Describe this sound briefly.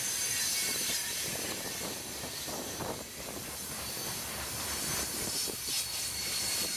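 CSX coal train's hopper cars rolling past: steel wheels rumble and clatter over the rail joints, with a high-pitched wheel squeal coming and going over the top.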